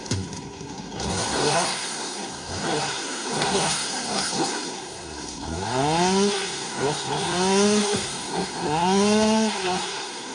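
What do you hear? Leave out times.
Chainsaw cutting, its engine pitch rising and falling over and over as it is revved and loaded in the cut.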